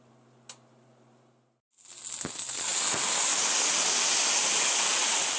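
Sliced onions going into hot oil in a frying pan and sizzling loudly, with a few knocks as the pieces land. The sizzle starts suddenly about two seconds in and holds steady.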